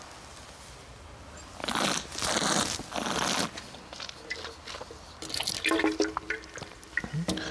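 A wine taster slurping a sip of white wine, drawing air through it in the mouth, in two noisy drafts about one and a half seconds in. Fainter mouth sounds and a click follow later.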